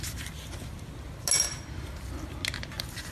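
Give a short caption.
Small metal parts and tools being handled beside a metal tray during carburetor teardown.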